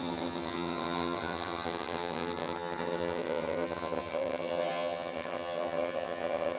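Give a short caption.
Stockholm metro C30 train accelerating away from the platform.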